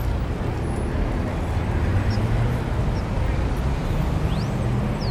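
Outdoor city ambience: a steady low traffic rumble, with a few faint high chirps near the end.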